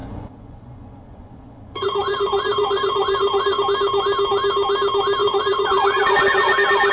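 Several NOAA weather alert radios going off at once about one and a half seconds in: a warbling chirp repeating about three times a second over a steady pulsing beep and higher held tones, with more alarms joining near the end. The radios are sounding for a severe thunderstorm warning.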